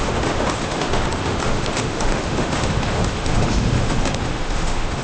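Rain pattering on an umbrella: a dense, steady patter of many sharp, irregular drop impacts, with a low rumble underneath.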